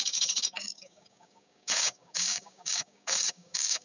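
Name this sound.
welding arc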